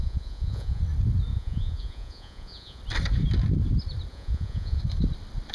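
Low rustling and thumping of hands pressing potting soil and handling plastic nursery pots, with a few sharp clicks. Small birds chirp faintly throughout.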